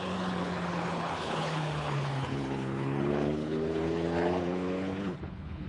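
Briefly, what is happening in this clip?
Renault Mégane RS 250's turbocharged four-cylinder engine revving hard as the rally car drives past at speed, several times over. The pitch climbs through each gear and drops back at the shifts and on braking, swelling loud as the car passes.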